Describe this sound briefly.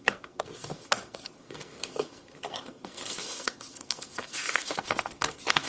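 A small cardboard box being opened by hand, its flaps scraping and clicking.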